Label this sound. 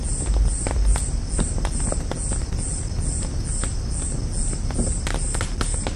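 insect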